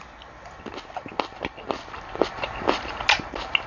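A man chewing a mouthful of juicy tomato close to a clip-on microphone: irregular sharp mouth clicks and smacks, the loudest near the end.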